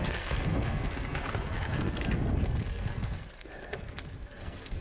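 Wind buffeting the microphone as a heavy low rumble, with scattered clicks and rattles, easing off about three and a half seconds in.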